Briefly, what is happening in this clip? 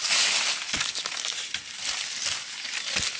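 A digging tool striking and tearing into forest soil and roots at irregular intervals to unearth a bamboo shoot, with dry leaf litter crackling.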